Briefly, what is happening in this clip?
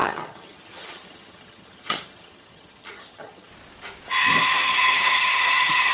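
Knocks of a cooking pot being handled on the stovetop.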